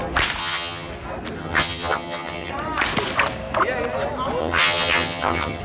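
Bullwhips cracking: about nine sharp, irregularly spaced cracks, some in quick pairs, as several whips are thrown.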